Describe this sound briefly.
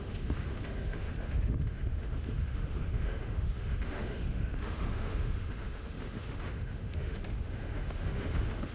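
Wind buffeting an action camera's microphone while a mountain bike rides down a trail, with frequent short knocks and rattles from the bike over rough ground.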